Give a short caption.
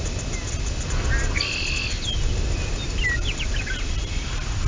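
Steady low wind rumble on the microphone.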